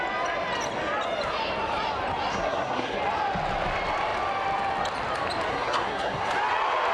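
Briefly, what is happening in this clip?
Basketball bouncing on a hardwood court during live play, over continuous arena noise with voices.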